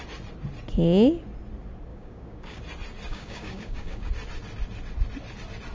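Steady dry rubbing and scratching that starts about two and a half seconds in, after a single spoken "okay" about half a second in.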